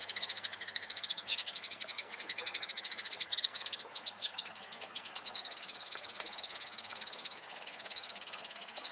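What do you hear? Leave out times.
Eurasian tree sparrows chirping rapidly and continuously: a lure call recording used to attract sparrows.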